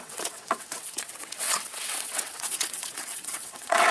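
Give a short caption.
Homemade pocket chainsaw, a bare chainsaw chain with paracord handles, pulled back and forth through a tree limb by hand, rasping on each stroke.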